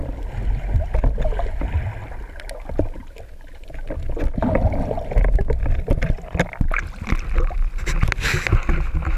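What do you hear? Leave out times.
Muffled underwater water noise heard through a GoPro Hero 3's waterproof housing as a freediver swims and handles a speargun, with many sharp clicks and knocks throughout.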